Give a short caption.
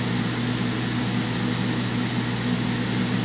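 Cooling fans of a six-tube 3-500Z linear amplifier running steadily, a constant whoosh of air with a steady low hum underneath.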